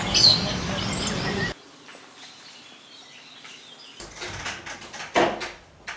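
Birds chirping over outdoor background noise, cut off abruptly a little under two seconds in. Then a quiet room, with a few sharp clicks and knocks in the second half as a tall window is pushed open.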